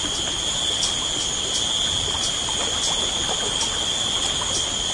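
Insects trilling in a steady, high, continuous chorus, with faint irregular ticks over it.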